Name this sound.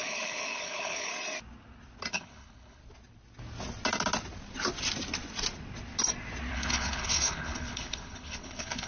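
hand mixer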